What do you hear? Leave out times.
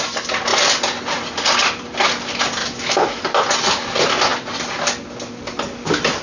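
A paperboard box of candy cane taffy being torn open and handled, with a run of crinkling, rustling and sharp crackles.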